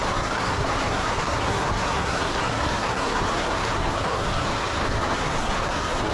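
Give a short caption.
Heavy rain falling steadily, a dense even hiss with many small irregular spatters.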